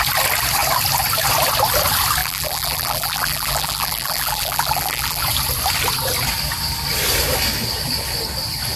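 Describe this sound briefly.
Water sloshing and splashing as a person wades and swims through a muddy stream.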